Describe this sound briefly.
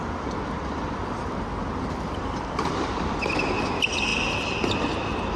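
A tennis point on a hard court.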